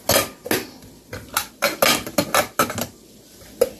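Kitchenware being handled: a quick run of sharp clinks and knocks from a china cup and saucer and a glass jar, about ten over the first three seconds, then one more near the end.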